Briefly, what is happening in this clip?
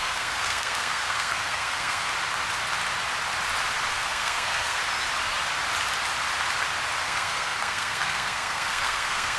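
Steady crackling hiss, even in level throughout, with fine faint ticks scattered through it and no distinct calls or splashes standing out.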